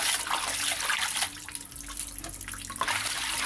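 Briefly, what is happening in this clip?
Water pouring steadily into a large tub of sliced potatoes, with splashing and sloshing as gloved hands stir the slices and scoop them up in a plastic colander.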